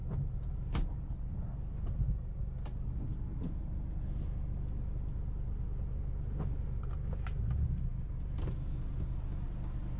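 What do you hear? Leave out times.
Toyota Hilux Vigo pickup's engine heard from inside the cabin, running steadily at low speed.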